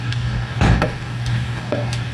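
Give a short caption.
Diced onion and vegetables sizzling in a hot skillet while a wooden spatula stirs and scrapes them around the pan.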